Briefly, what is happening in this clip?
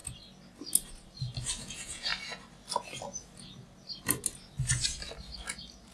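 Small irregular clicks, taps and paper crinkles of hands handling card and a sheet of foam adhesive dots, peeling the dots off and pressing them onto small die-cut paper pieces.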